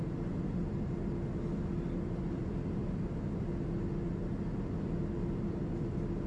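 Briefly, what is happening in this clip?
Steady engine drone of a Boeing 787-9 heard from inside the passenger cabin.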